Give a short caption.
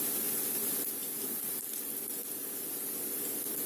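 Zucchini fritters sizzling in hot oil in a frying pan, a steady hiss, with a few light clicks of a fork against the pan.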